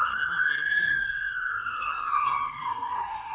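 Emergency vehicle siren wailing: a single tone rising for about a second, then falling slowly, with the next rise starting at the end.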